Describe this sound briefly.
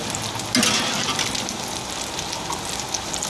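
Sharp clinks of metal tongs over a frying hiss.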